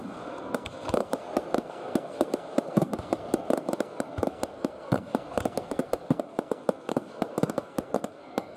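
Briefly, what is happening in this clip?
Aerial firework shells bursting overhead in quick succession: a continuous run of sharp bangs mixed with the dense crackling of glitter stars.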